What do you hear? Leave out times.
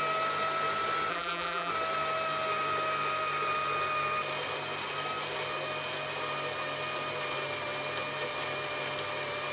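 Warco horizontal metal-cutting bandsaw starting up.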